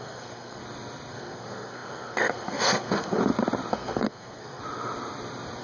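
A five-blade ceiling fan running quietly with a low hum. About two seconds in comes a quick cluster of clicks and knocks, ending in one sharp, loud click.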